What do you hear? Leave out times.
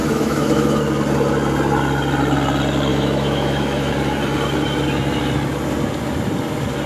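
Kubota DC-105X rice combine harvester's diesel engine running steadily under load while it cuts and threshes standing rice.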